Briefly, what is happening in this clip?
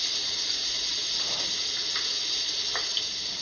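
Kitchen water tap running in a steady hiss, with a few faint clicks.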